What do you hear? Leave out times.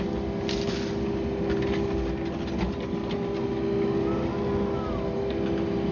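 Hydraulic excavator running under load, heard from inside the cab: a steady engine drone with hydraulic whine, and a few sharp knocks as the bucket works.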